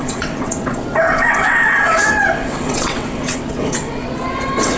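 A rooster crowing once about a second in, a call lasting about a second and a half, with a fainter long drawn-out call near the end.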